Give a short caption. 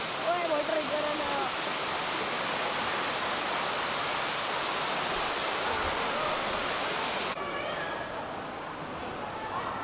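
Steady rushing of a large indoor waterfall, the Cloud Forest conservatory's cascade, with indistinct visitors' voices underneath.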